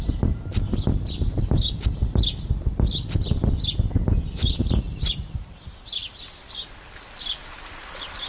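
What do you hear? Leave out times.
Performance soundscape.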